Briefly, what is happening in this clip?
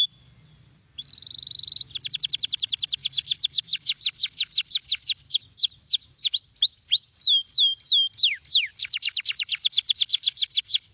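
Canary singing.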